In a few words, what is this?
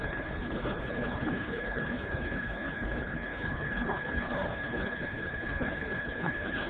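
tone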